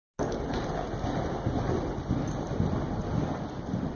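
Muffled hoofbeats of a horse loping on soft dirt arena footing, starting about half a second in.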